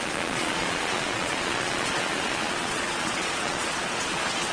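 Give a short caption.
Steady rain falling, an even hiss.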